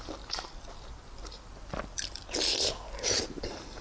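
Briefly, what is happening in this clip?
Close-miked chewing with irregular sharp crunches as a person eats crisp-crusted grilled stinky tofu.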